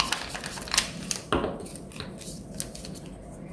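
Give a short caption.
Folded origami paper rustling and crinkling as it is handled and pressed together during gluing.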